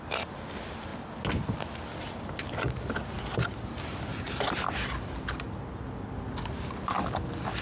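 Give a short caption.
Porsche 911 GT3 front trunk being handled: sharp clicks and thunks from the lid and latch.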